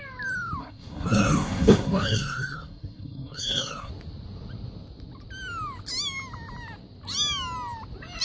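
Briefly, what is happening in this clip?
Nearly two-week-old F5 Savannah kittens mewing over and over.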